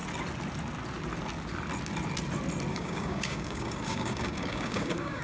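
Hard plastic wheels of a Little Tikes Cozy Coupe ride-on toy car rolling over asphalt as it is pushed: a steady low rumble with scattered small clicks.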